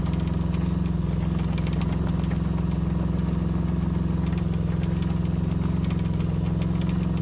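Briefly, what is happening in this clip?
Small Yanmar diesel engine of a Daewoo Solar 010 mini excavator running steadily while the machine is driven.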